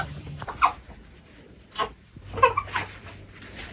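A few faint, short, high vocal calls, several separate ones with a quick cluster about two and a half to three seconds in.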